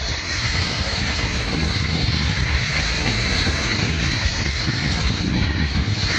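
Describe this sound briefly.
Wind blowing across the microphone with a steady low rumble, over small waves washing up onto a sandy beach.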